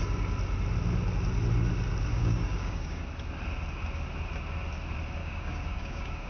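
Engine of a small fishing boat running steadily under way, with some wind noise on the microphone. The engine sound eases off a little about two seconds in.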